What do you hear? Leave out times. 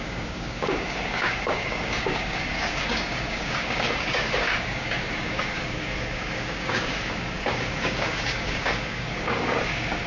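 Irregular small clicks and ticks, scattered and uneven.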